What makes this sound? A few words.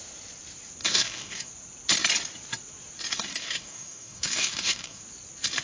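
hoe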